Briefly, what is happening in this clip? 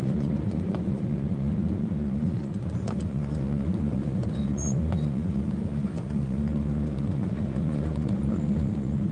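Steady rumble of a vehicle's engine and tyres, heard from on board while it drives along in traffic.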